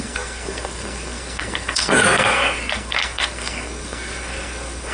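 Plastic drink bottle clicking and crackling as it is handled after a drink, with a sharp click about two seconds in followed by a brief hiss, and a few quick clicks soon after.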